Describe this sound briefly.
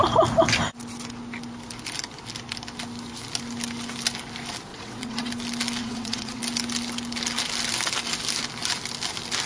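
Plastic snack bags crinkling and rustling as black bear cubs nose into them and tug at them with their mouths, over a faint, steady hum.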